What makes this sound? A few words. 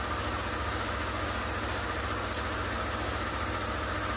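spray gun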